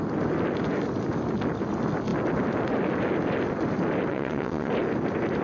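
Steady wind rumble on the microphone of a camera riding on a moving bicycle, mixed with the tyres rolling over a sandy path.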